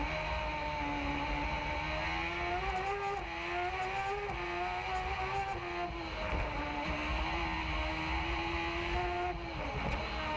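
Open-wheel single-seater race car's engine, heard onboard, running hard at high revs. Its pitch climbs and falls repeatedly as the car accelerates and eases, with a brief drop about nine and a half seconds in as the throttle is lifted.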